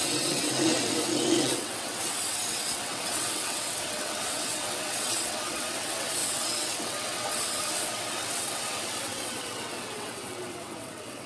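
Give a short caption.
A handheld power tool working on the stainless steel dish-rack frame.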